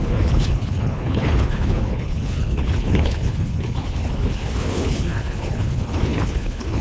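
Wind buffeting the action camera's microphone as a mountain bike rides fast down a dirt trail, mixed with the tyres rolling over the ground and scattered short clicks and knocks from the bike.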